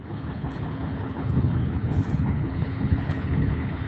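Mahindra 12-wheel tipper truck's diesel engine labouring under a full overload on a mine ramp, a steady low rumble.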